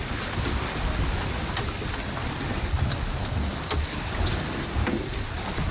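Wind buffeting the microphone over water rushing and splashing along the hull of a small Pelican sailing dinghy under way, with a few sharp ticks scattered through.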